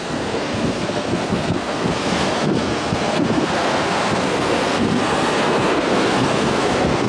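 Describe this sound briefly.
Ocean surf washing and breaking along the beach, with wind buffeting the microphone. The rushes of water swell and fade.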